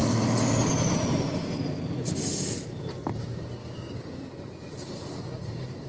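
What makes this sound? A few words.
truck engine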